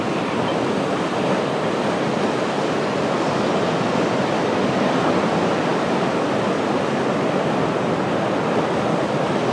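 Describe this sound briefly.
Ocean surf breaking and washing up a beach at low tide: a continuous rush of water that swells a little now and then.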